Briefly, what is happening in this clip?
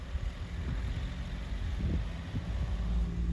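A vehicle driving on a rough road: a steady low rumble of engine and road noise with irregular low thumps.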